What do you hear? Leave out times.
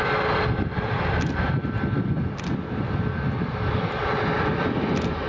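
Boeing 737-8 MAX's CFM LEAP-1B turbofan engines running at taxi power as the jet rolls toward the listener: a steady whine over a low rumble.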